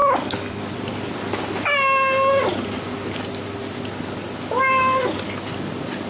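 Domestic cat meowing three times: a short meow that rises and falls at the start, a longer, level meow about one and a half seconds in, and a short one about four and a half seconds in.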